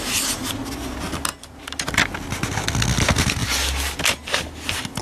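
Plastic scraping and several sharp clicks as a Lenovo ThinkPad T420 laptop's battery is unlatched and slid out of its bay.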